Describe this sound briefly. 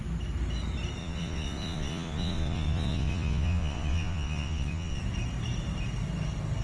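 Insects chirping in several overlapping high, pulsing trills that go on steadily, over a low rumble.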